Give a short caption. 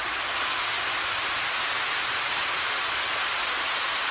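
Garden fountains and cascades running: a steady, loud rushing hiss of spraying and falling water.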